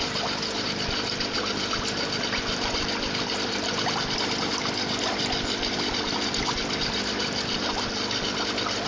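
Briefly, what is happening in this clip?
Aquarium filtration running: steady moving water over a constant motor hum.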